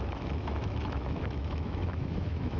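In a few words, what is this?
wind noise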